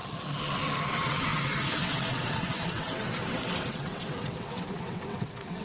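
009 narrow-gauge model railway coaches rolling past close by: a hiss of small wheels on rail that swells and then slowly fades, with a few faint clicks.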